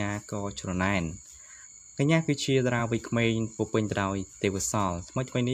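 Speech: a voice narrating, with a short pause about a second in, over a faint steady high whine.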